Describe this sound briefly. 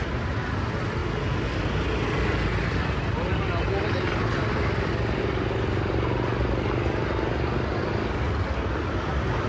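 Busy street ambience: motor scooter engines running and passing at close range, with indistinct voices of people around.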